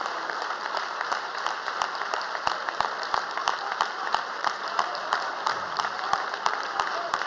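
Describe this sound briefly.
A large audience applauding in a sustained ovation.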